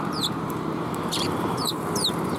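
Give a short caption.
Eurasian tree sparrows chirping.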